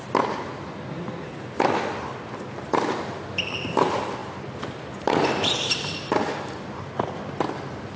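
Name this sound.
tennis ball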